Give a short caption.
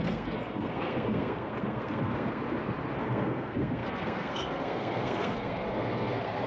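Tornado wind blowing hard, a steady rushing noise, with a few sharp knocks and clatters of banging debris.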